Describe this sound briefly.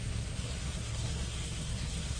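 BMW M62 V8 idling on its first start after new timing chain guides and a valley pan gasket, running with a misfire on cylinder 3 but no valve-bending noises.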